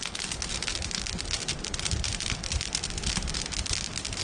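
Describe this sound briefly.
Wood fire crackling and popping steadily.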